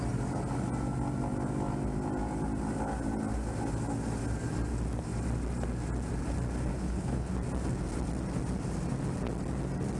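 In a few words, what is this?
aircraft engine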